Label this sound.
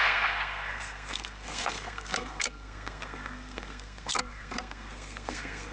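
rifle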